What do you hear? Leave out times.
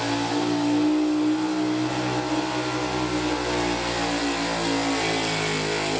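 Modified gasoline pickup-truck engines at full throttle pulling a weight sled. The first engine holds high revs.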